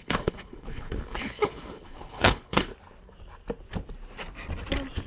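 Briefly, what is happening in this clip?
Packaging being handled during an unboxing: a string of sharp clicks and knocks with rustling in between.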